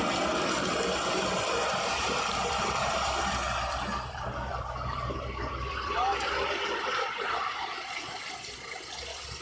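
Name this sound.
construction vehicle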